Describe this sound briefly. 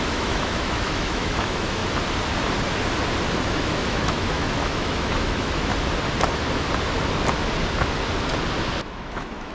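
Steady rushing of water, as from a mountain stream or falls.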